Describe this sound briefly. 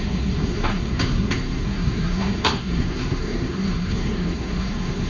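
Food sizzling on a hibachi flat-top griddle while the chef's metal spatula scrapes and clacks against the steel.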